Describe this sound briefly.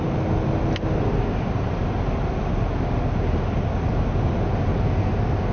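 Car driving along a road: steady low engine and tyre rumble.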